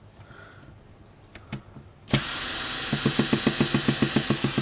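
Cordless drill driver backing a screw out of an old Makita drill's casing. After a sharp click about two seconds in, the motor runs, and a second later it chatters in a fast, even rhythm of about eight clicks a second, which the user takes to mean the screw is out.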